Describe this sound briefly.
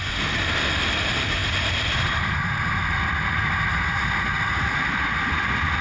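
Wind rushing over a helmet-mounted camera as a wingsuit gathers airspeed after leaving a cliff.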